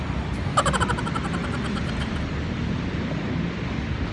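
Steady low rumble of city road traffic. About a second in, a brief high, buzzing sound pulses rapidly for about a second and a half.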